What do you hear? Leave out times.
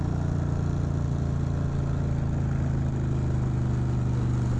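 Indian V-twin motorcycle engine running steadily at road speed, with wind and road noise around it.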